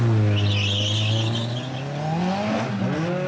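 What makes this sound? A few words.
race car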